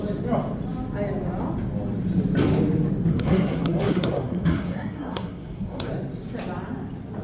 Zenklova street, buffet
At Zenklova street in Liben, there is an old butcher shop and cheap popular meat buffet, where working class comes for lunch.
Prague, Czech Republic, 5 December 2010